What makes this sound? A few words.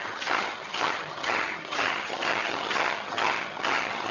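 crowd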